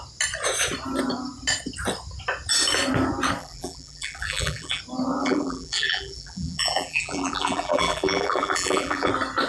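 Eating noises with small clicks against a plate, then cola poured from a glass soda bottle during the last few seconds. A steady faint high chirping of crickets runs underneath.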